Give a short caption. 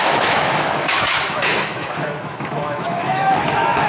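Black-powder muskets firing blank charges in a ragged volley.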